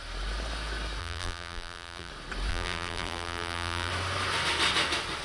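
UAZ Patriot SUV's engine pulling under load as it churns through deep snow, rising in level about three and a half seconds in, with a hiss of spinning wheels in snow and sharp crunching clicks near the end. The driver calls the crunching the sound of the DAK locking differential: it crunches but it helps.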